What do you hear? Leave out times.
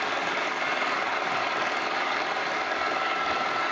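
Vertical milling machine running with its power feed engaged, a 60-degree dovetail cutter taking a steady cut along the edge of a cast iron gib. The cut is going smoothly, 'cutting like butter', with a steady, unchanging machining sound made of several held tones.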